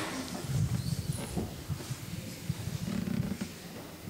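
Handling noise from a handheld microphone: irregular low bumps and rustles as the person holding it moves around and sits down.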